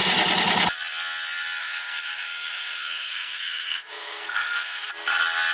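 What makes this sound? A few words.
wood lathe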